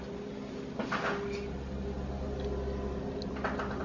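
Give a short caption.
Skid-steer loader's engine running steadily as the machine clears deep snow.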